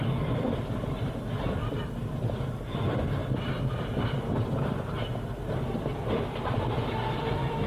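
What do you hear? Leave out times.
Glasgow Corporation Coronation Mark 1 tram running on its rails.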